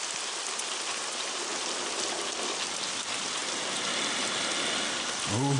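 Steady, heavy rain falling and pattering on surfaces, heard on the film's soundtrack.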